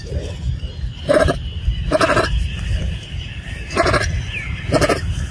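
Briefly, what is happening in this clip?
Monkey calls: five short, pitched cries at uneven intervals.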